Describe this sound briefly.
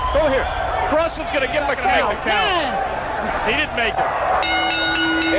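Several voices calling out over one another.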